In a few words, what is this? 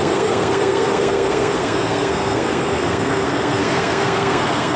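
drone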